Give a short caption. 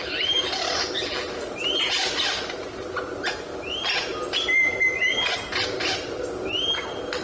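Superb lyrebird singing a long medley of mimicked forest-bird calls.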